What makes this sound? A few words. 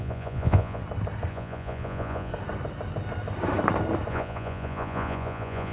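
electric locomotive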